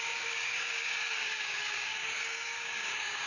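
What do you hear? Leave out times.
Small chainsaw running with a steady whine, its pitch dipping briefly again and again as the chain bites into green branches.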